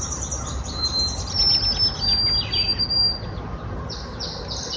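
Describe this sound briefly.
Several songbirds singing at once, a mix of chirps, trills and clear whistled notes, over a steady low rumble.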